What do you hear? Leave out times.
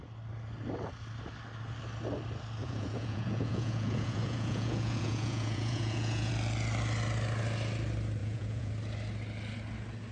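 Tracked armoured vehicles, among them a Warrior infantry fighting vehicle, driving past with a steady deep diesel drone and the rattle of their tracks.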